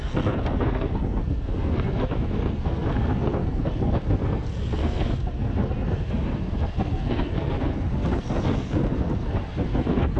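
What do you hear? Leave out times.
Steady, heavy wind noise buffeting the microphone, the rush of air over a camera on a moving bicycle.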